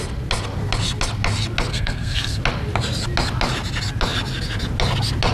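Chalk writing on a blackboard: irregular sharp taps and short scrapes of the chalk, two or three a second, as words are written out.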